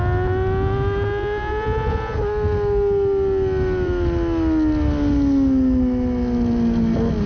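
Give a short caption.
Racing motorcycle engine heard from on board at track speed.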